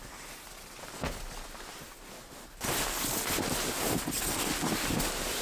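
Footsteps and rustling with scattered knocks: one sharp knock about a second in, then from halfway a sudden louder, busier stretch of knocks and rustling.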